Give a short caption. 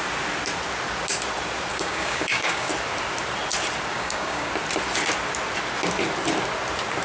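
Scattered light plastic clicks and taps, irregularly spaced, from a blue multi-pin wiring-harness connector being handled and worked open by hand, over a steady background hiss.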